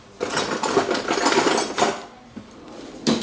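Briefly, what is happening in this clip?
Hand tools and metal engine parts being handled.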